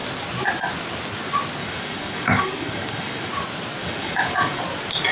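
Computer mouse buttons clicking: a few faint, sharp clicks, several in quick pairs, with one stronger click near the middle.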